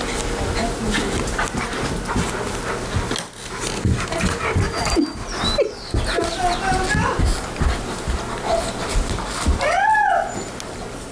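Two dogs, a Saint Bernard and a Parson Russell Terrier, play-fighting: jaws snapping and chomping with sharp clicks and knocks, short yelping cries, and one high whine that rises and falls about nine and a half seconds in.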